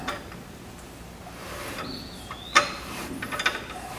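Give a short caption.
Ring and pinion gears of a GM 8.5 10-bolt rear axle being turned by hand, with irregular metallic clicks and rubbing as the pinion wipes gear-marking compound off the ring gear to show the contact pattern.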